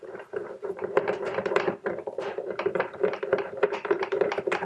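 Hand ratchet with a long 10 mm socket clicking in quick, uneven runs as it undoes the bolt of a car battery's hold-down clamp.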